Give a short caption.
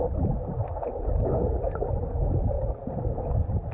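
Water sloshing and gurgling heard underwater through a camera's waterproof housing: a loud, muffled, uneven rumble.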